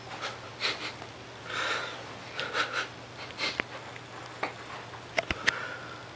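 Toilet paper rustling and crinkling in short irregular bursts as a kitten bats, bites and wrestles with the sheet, followed by a few light sharp taps near the end.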